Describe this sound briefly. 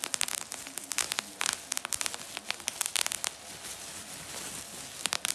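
Plastic bubble wrap squeezed and popped by hand: a rapid, irregular run of sharp pops mixed with plastic crinkling.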